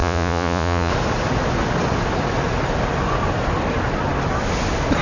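Steady traffic noise on a rain-wet city street, with a short high hiss near the end.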